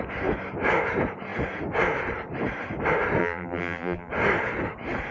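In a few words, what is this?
running footsteps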